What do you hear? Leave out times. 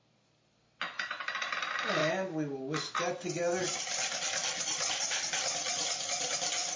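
Wire whisk beating egg and mayonnaise in a stainless steel mixing bowl.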